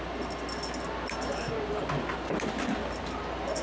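Kitten at play with a feather wand toy on a carpeted cat tree: a sharp click about a second in, then a quick run of clicks and soft thumps near the end.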